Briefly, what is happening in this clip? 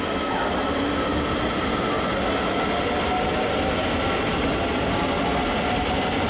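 DART electric multiple unit running through a covered station, its wheels squealing in slowly gliding high tones.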